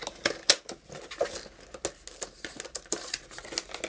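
Cardboard retail box being opened by hand, its lid and packaging handled with irregular rustling, crinkling and small clicks and scrapes.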